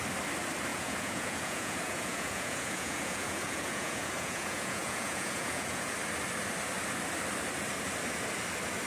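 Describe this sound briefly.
Cascading water rushing and splashing over rocks and concrete steps, a constant, unchanging rush.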